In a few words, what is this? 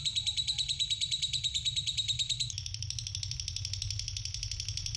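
lovebird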